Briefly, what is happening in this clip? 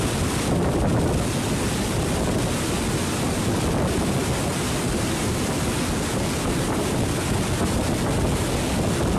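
Large waterfall rushing: a loud, steady wash of falling water.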